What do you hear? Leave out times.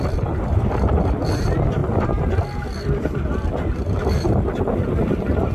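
Sportfishing boat's engine running under a steady wash of wind on the microphone and sea noise.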